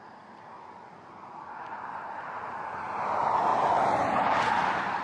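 A vehicle driving past on a paved road: tyre and engine noise swelling over a few seconds, loudest about four to five seconds in, then beginning to fade.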